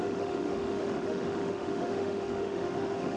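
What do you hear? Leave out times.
Steady machinery noise of a cargo ship's heavy-lift deck cranes at work, with a constant mid-pitched tone.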